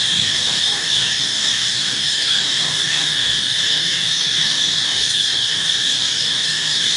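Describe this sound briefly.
A steady insect chorus: a continuous, unbroken high-pitched shrilling with a fainter lower band beneath it.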